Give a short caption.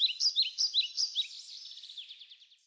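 Songbird singing: quick, high chirping trills.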